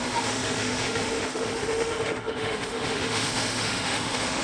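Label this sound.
sawmill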